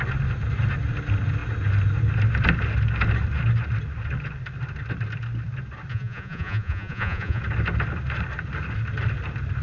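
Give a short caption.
Stock 1998 Toyota 4Runner engine running under load as the truck crawls over dirt track, heard from a camera on the hood, with wind on the microphone and scattered knocks and rattles from bumps.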